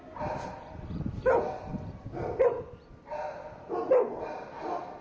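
German Shepherd dogs barking repeatedly: several separate barks, the sharpest about one to one and a half seconds apart.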